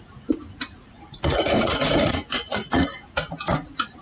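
Crisp pizza being torn apart by hand on a plate: sharp clicks and a crackling stretch about one and a half seconds in, then a few separate clicks.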